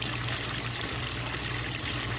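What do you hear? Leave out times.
Small garden pond waterfall: water trickling and pouring steadily over stacked stones into the pond.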